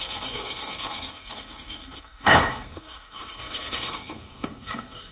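Brass wire brush scrubbing old chrome in quick, even back-and-forth strokes, worked into small stamped letters and a crack to lift grime without scratching. About halfway there is one sharp knock, then the scrubbing goes on more softly and fades near the end.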